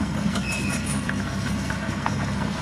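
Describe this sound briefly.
Small Mitsubishi BD2J crawler dozer's diesel engine running steadily under load as it pushes soil.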